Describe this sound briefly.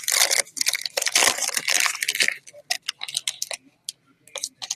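Foil trading-card pack wrapper crinkling and tearing as it is pulled open by hand.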